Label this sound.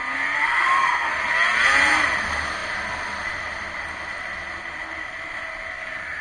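snowmobile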